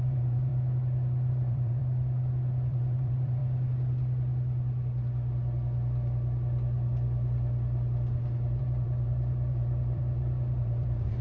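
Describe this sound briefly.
Volvo B9TL double-decker bus engine running steadily, a loud, even low hum heard from inside the upper deck.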